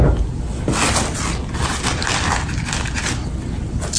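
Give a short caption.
Handling noises from a plastic shake cup with a domed lid and a plastic spoon.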